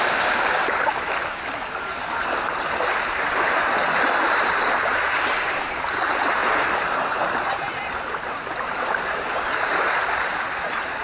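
Small waves washing up on a sandy shore. The sound is a steady hiss of water that swells and eases every few seconds.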